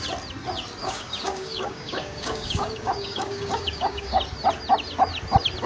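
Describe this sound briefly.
Baby chicks peeping.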